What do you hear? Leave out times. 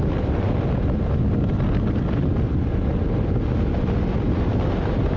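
Yamaha MT-07's parallel-twin engine running at a steady cruise, buried in heavy wind rush on the microphone.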